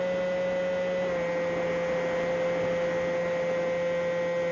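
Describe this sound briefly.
Model airplane's motor and propeller heard from the onboard camera, running at a steady high whine.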